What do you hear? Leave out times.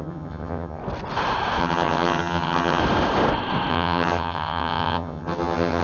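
Wind buffeting the microphone in flight, a loud, ragged rumble.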